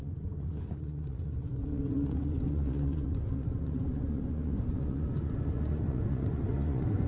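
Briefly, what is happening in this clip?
Cabin noise of an Airbus A220-300 during the landing.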